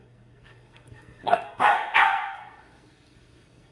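A white Labrador puppy barks three times in quick succession about halfway through. Each short, sharp bark rings briefly off the hard tile floor.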